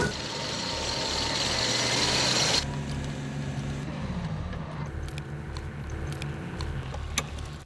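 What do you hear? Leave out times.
Tracked military vehicle engine running with the clatter of its tracks.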